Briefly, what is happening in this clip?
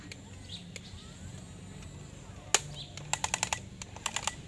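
Toy excavator working its arm into a dirt pile.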